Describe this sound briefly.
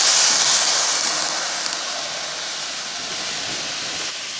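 N gauge model of a 10-car Tokyu Den-en-toshi Line train running on TOMIX superelevated track: a steady rolling rattle of wheels on rail with motor hum.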